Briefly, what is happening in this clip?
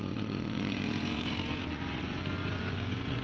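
Moto Guzzi V7's air-cooled V-twin engine at track speed, its revs rising and falling again and again through acceleration, braking and gear changes, with wind rushing over the bike-mounted camera.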